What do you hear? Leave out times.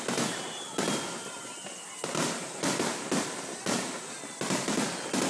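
Aerial firework shells bursting overhead in a rapid, irregular string of bangs.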